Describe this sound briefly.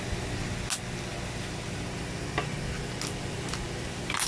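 Small plastic building bricks giving a few short, sharp clicks as they are handled and pressed together by hand, over a faint steady hum.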